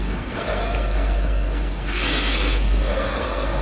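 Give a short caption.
A man's forceful breaths as he moves through slow martial-art movements.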